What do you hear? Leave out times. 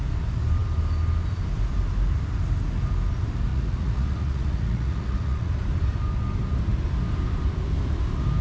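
A steady low rumble of outdoor background noise, with faint short high tones now and then.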